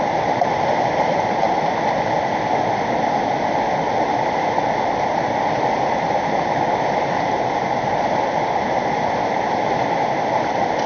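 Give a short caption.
Fast-flowing river rushing over rocks and rapids, a steady wash of water noise.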